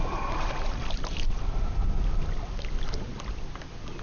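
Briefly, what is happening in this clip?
Wind buffeting the microphone with a heavy low rumble, over water sloshing as a kayak is pulled by its rope alongside a pontoon boat. A few light knocks.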